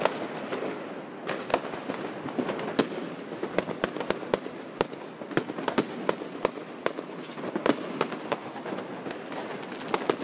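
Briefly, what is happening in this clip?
Many fireworks going off at once: a continuous run of sharp bangs and pops over constant crackling.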